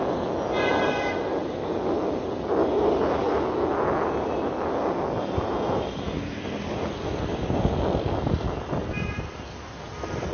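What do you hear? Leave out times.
Busy city street traffic heard while riding along: a continuous mix of auto-rickshaw, car and truck engines and tyres.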